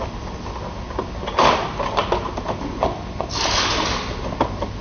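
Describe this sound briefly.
Plastic body panels on an ATV being fitted back on by hand.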